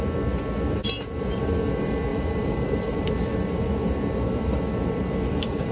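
Metal hand tools on the oil pan bolts while they are torqued: one sharp metallic clink with a short ring about half a second in, then a few faint clicks spaced out over the following seconds, over a steady background hum.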